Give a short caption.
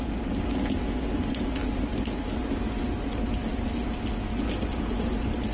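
N-scale model freight train running past, its wheels ticking irregularly over the rail joints over a steady low hum.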